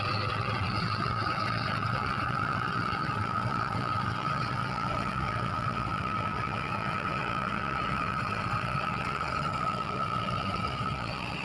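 John Deere tractor-loader's diesel engine running, a steady low hum with a steady high-pitched whine over it, slowly fading as the tractor moves away.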